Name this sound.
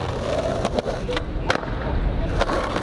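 skateboard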